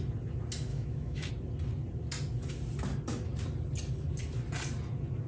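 Close-up eating sounds: irregular wet clicks and smacks of chewing saucy seafood boil food, over a steady low hum.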